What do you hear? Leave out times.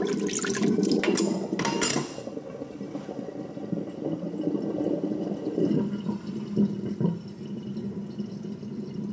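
Kitchen sink drain opening as the stopper is lifted.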